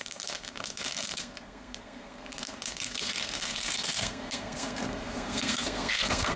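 Rustling and light clicking of plastic model-kit parts runners being handled and lifted out of a cardboard box. There is a short lull about one and a half seconds in, then more rustling and a few clicks.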